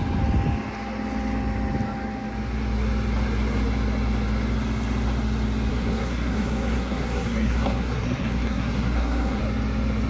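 Bull backhoe loader's diesel engine running steadily, a constant low hum, while the backhoe arm digs wet mud. There is a brief louder moment about half a second in.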